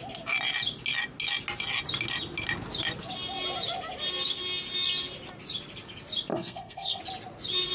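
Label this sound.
bird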